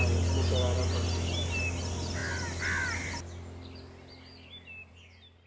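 Birds chirping and twittering over a steady low hum, with two louder, harsher calls near the middle; the sound then thins and fades out to silence shortly before the end.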